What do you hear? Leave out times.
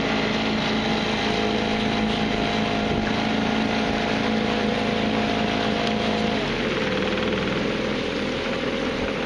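A small boat's motor running steadily under way, over water and wind noise.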